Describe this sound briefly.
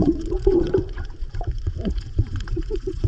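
Muffled gurgling and bubbling of water picked up by a camera held underwater, with scattered short knocks and clicks.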